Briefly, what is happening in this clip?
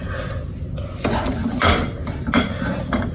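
Slotted serving spoon scraping and clinking against dishes as macaroni and cheese is scooped into a bowl: scattered knocks and scrapes.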